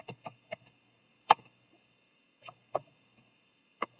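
Computer keyboard being typed on: about a dozen scattered single keystroke clicks at an uneven pace, the loudest about one and a half seconds in.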